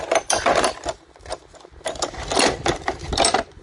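Metal hand tools (ratchets, extensions, pliers) clinking and rattling against each other in a plastic tool box as they are handled, in two bursts of clatter.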